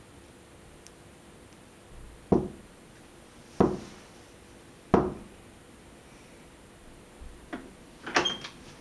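Three slow, loud knuckle knocks on a wooden door, about a second and a quarter apart, followed near the end by a few fainter knocks and clicks.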